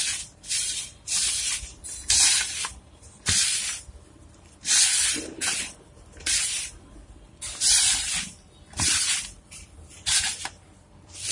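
Hands rubbing oil into a dry mix of flour, gram flour and semolina in a bowl: a rhythmic scratchy rustle of flour being rubbed and crumbled, roughly one or two strokes a second.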